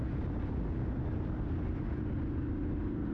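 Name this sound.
race truck engine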